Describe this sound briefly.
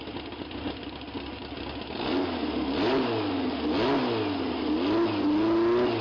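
A 1915cc air-cooled Volkswagen flat-four engine running on an engine run stand, revved by hand at the carburettor.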